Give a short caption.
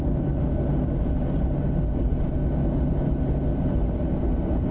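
A Boeing 737-700's CFM56-7 turbofan engines heard from inside the cabin: a loud, steady, even roar with several steady humming tones as the jet rolls on the airfield.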